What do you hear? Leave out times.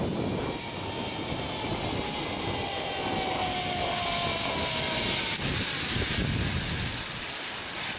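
Zipline trolley pulleys running along a steel cable.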